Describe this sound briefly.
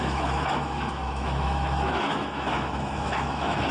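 Hitachi EX200 hydraulic excavator's diesel engine running steadily as its bucket knocks down a brick and concrete house, with repeated crashes and clatters of falling masonry and rubble.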